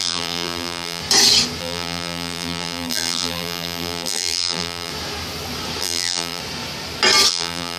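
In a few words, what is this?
spatula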